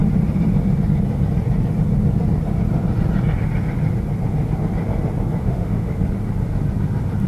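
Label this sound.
steam train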